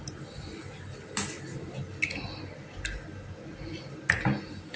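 A few faint, light clicks and taps, about four spaced roughly a second apart: a plastic spoon knocking against small paper cups and a steel bowl while turmeric indicator solution is spooned into them.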